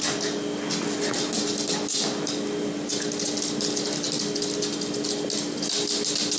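Light, quick clicking of a puppy's claws on a hard floor, scattered at first and coming faster and more evenly near the end, over a faint steady hum.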